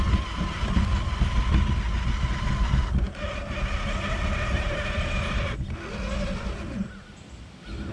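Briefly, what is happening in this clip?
Traxxas TRX-4 RC truck's electric motor and gear train whining as it drives, the pitch climbing with throttle and dropping away each time it lets off, several times, over a low rumble and rattle from the truck bouncing over rough, wet ground.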